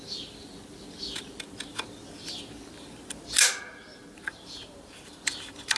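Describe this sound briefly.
Sharp metallic clicks and snaps of an AR-15's action with a Rare Breed FRT-15 forced-reset trigger being worked by hand: charging handle, bolt carrier and trigger parts. The clicks come singly and scattered.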